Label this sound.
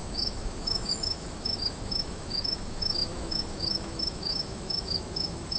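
cricket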